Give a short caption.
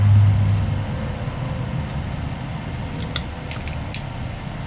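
A few small sharp clicks as a small Phillips screwdriver works the tiny screws out of a plastic RC differential housing.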